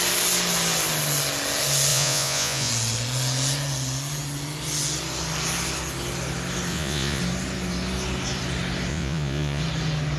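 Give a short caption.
Diesel pulling tractors and trucks dragging a weight-transfer sled, their engines running hard under full load with the pitch rising and falling.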